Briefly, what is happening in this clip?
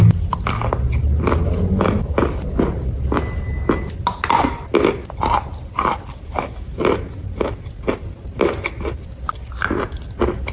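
Close-miked biting and chewing of hard chunks of edible clay.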